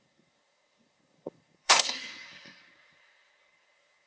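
A single shot from a suppressed .223 rifle about two seconds in, sharp at the start and trailing off over about a second and a half. A faint click comes just before it.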